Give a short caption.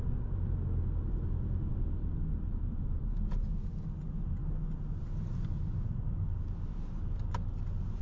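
Porsche 718 Boxster S's turbocharged flat-four engine running while the car is driven, a steady low rumble mixed with tyre and road noise.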